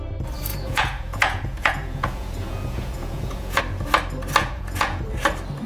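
Chef's knife slicing garlic cloves on a wooden cutting board: sharp knocks of the blade on the board, about two to three a second, in two runs with a pause of about a second and a half between them.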